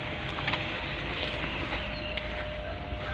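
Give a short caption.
A rooster crowing over steady background noise and a faint constant hum.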